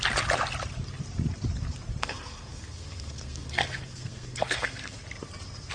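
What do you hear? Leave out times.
Gloved hands scooping and squelching through wet mud and muddy water.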